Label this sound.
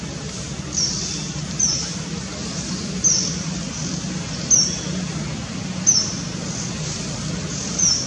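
bird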